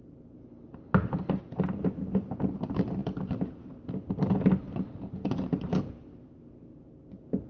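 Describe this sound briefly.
Hard plastic parts of a BlenderBottle shaker clicking, rattling and knocking as its screw-together storage jars are handled and set down on a counter. There is a dense stretch of rattling early on.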